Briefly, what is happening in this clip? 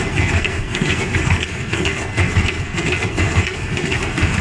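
Nobel NBL-4800F automatic 1+1 surgical mask making machine running: a steady, dense mechanical clatter of rapid clicks over a continuous hiss from the fabric-feed rollers, earloop welding and folding units.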